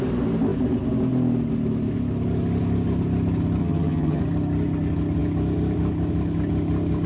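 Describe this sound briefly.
Rebuilt Volvo Penta 4.3 L GL V6 marine engine revved by hand at the throttle.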